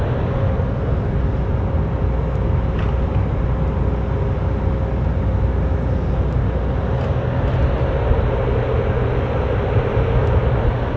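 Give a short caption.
Cat 304D mini excavator's diesel engine running steadily with a constant whine.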